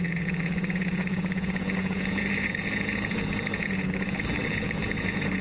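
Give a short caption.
Kart cross buggy's engine running hard, heard onboard.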